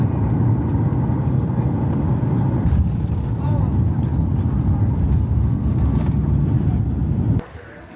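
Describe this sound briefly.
Jet airliner rolling along the runway, heard from inside the cabin as a loud, steady low rumble of engines and wheels.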